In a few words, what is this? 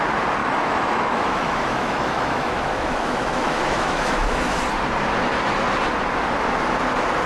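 traffic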